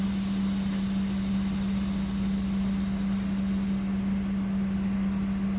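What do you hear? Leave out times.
Steady motor hum with one strong low tone, unchanging in pitch and level.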